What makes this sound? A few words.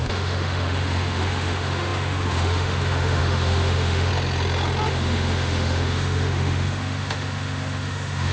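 bulldozer engine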